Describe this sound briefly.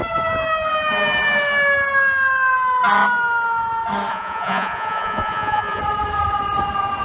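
FDNY fire truck siren, a mechanical Q-type, sounding as the truck passes.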